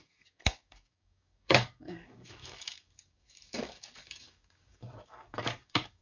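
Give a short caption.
Hands handling a rolled diamond painting canvas on a wooden desk.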